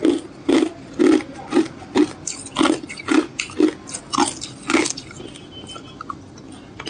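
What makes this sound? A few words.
ice chewing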